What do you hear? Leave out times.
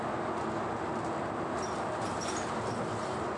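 Steady cabin noise of a city bus cruising on an expressway: engine hum and tyre and road noise.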